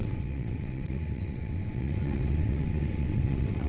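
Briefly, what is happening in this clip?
Steady rumble of a jet airliner's engines and airflow heard inside the cabin on final approach, with a thin steady hum above it.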